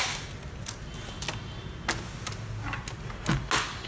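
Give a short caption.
Plastic bottom cover of a Lenovo ThinkPad E15 Gen 2 being pried off, its snap-fit clips releasing as a series of sharp clicks and snaps.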